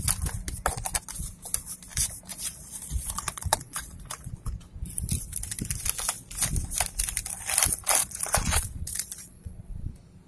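Plastic courier bag rustling and crinkling as it is handled and measured with a tape measure, with close handling knocks. The noise is dense and irregular, then dies down near the end.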